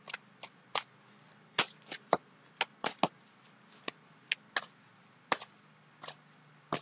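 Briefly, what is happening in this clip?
A tarot deck being shuffled by hand.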